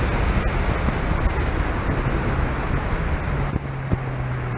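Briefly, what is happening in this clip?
Onboard a Spec Racer Ford Gen3 at racing speed on a wet track: a heavy rushing of wind and water spray over the car's Ford 1.6-litre four-cylinder engine.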